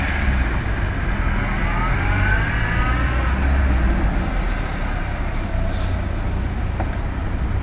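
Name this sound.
vehicle engine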